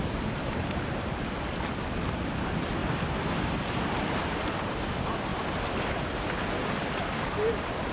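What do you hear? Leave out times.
Steady rush of wind buffeting the microphone over waves and surf breaking in rough water.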